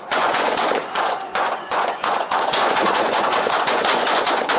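A hail of handgun fire from several deputies shooting at once: many shots a second, overlapping with hardly a gap, recorded on a police body camera.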